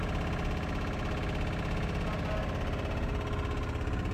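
Heavy diesel truck engine idling steadily with an even low rhythmic pulse.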